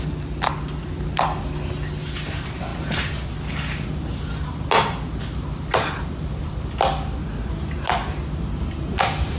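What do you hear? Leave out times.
Fluffy slime made with glue and shaving cream being poked and pressed with the fingertips.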